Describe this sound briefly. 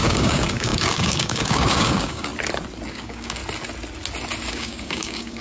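Something crinkling and rustling as it is handled, with scattered light clicks and taps.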